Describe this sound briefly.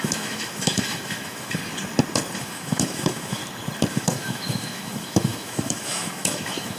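Footballs being struck in a control-and-pass drill.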